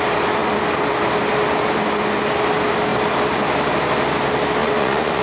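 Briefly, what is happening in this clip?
Scania L113CRL bus under way, heard from inside the saloon.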